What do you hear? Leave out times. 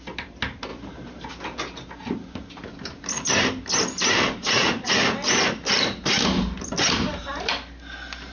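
Scattered knocks, clicks and rubbing from hands and tools handling a wooden wall-mounted quilt rack.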